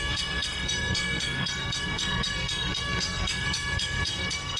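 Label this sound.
crossing bell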